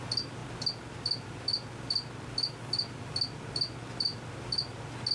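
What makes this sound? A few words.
cricket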